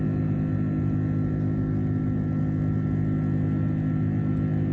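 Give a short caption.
Steady engine drone of an airliner in flight, heard from inside the cabin: a loud, even sound with several held tones that does not change.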